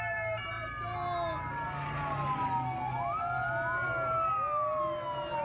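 Sirens of a passing motorcade. A two-tone siren stops just after the start, then several overlapping wailing sirens slide slowly down in pitch and sweep back up, over the rumble of the passing escort motorcycles and vehicles.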